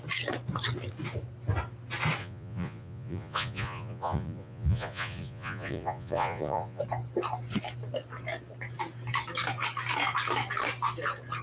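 A dog chewing close to the microphone: irregular crunchy clicks and mouth noises, thickest near the end.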